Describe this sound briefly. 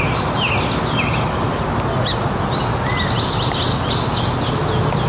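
Birds calling in short, high chirps and quick note series.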